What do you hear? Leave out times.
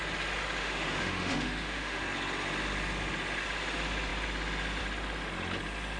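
Diesel engine of a 1991 Kubota B7100 compact tractor running steadily while it powers a Bradco 3265 backhoe digging hardpan. The engine note dips and swells as the hydraulics take load, and there are a few short scrapes and clicks from the bucket working in rocky ground.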